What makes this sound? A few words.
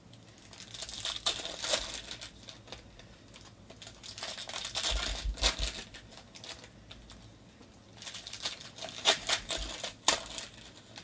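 foil wrapper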